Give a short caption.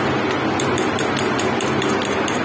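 Metal fork beating two raw eggs in a ceramic bowl, its tines clicking against the bowl in a quick, uneven run of light ticks.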